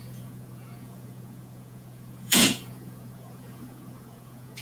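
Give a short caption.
Darts thrown one at a time and striking a miniature dartboard.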